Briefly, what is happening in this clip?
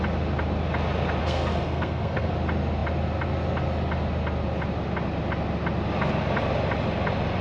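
Semi truck's diesel engine idling steadily.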